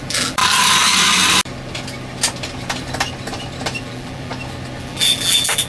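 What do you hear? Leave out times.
Metal clinks and clanks from a floor jack as its long handle is worked to raise a car, some clinks ringing briefly.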